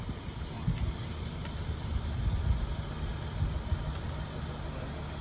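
Low rumble of a car driving slowly, with engine and road noise heard from inside the car and uneven low thumps.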